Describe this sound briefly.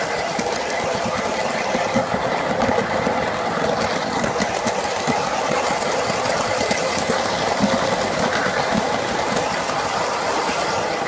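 O gauge tinplate model train, double-headed by two ACE Trains Britannia locomotives, running steadily with a constant electric-motor whine and the rattle of wheels on tinplate track. There are a few sharp clicks as the train crosses rail joints and points.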